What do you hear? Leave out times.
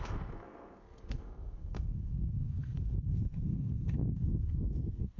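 Break-action over-under shotgun fired at a clay target.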